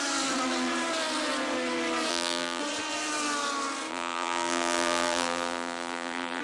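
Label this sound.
race car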